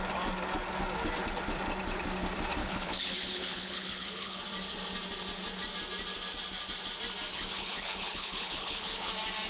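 1923 Frick Eclipse steam traction engine running under belt load, driving a sawmill: a steady mechanical beat with the hiss of steam. About three seconds in, the steam hiss becomes much louder.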